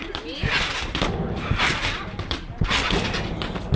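Trampoline bouncing: the mat gives a dull thump about every half second as someone lands on it and springs back up, with faint voices in the background.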